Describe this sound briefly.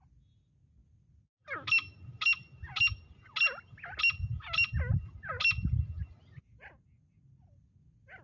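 Female grey francolin calling.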